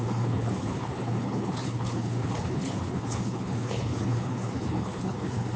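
A steady low hum runs throughout, with faint scattered clicks and smacks of people eating by hand from metal plates.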